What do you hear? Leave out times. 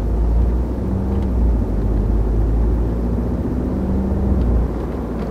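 Steady driving noise of a BMW 520d F10: the low drone of its four-cylinder diesel under tyre and road rumble.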